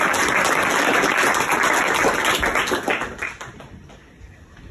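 Applause from a small seated audience, many hands clapping, dying away about three and a half seconds in.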